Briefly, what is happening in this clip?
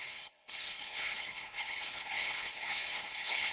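Turning tool cutting a spinning chestnut wood plate blank on a wood lathe: a continuous rough scraping of steel on wood, broken by many short gaps.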